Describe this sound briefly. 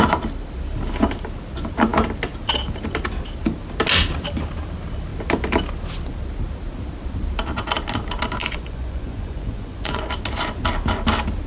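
Scattered metallic clicks, clinks and knocks of metal parts being handled and fitted onto a Vespa engine's rear hub and brake drum.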